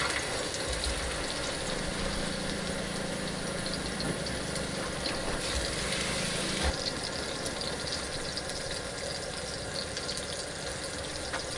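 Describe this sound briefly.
Filet mignon steaks frying in hot oil in a skillet on a propane camp stove, with a steady sizzle and a few knocks of pan and utensils.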